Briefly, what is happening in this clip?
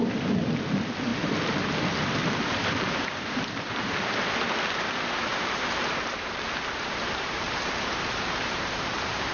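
Heavy tropical rain falling steadily.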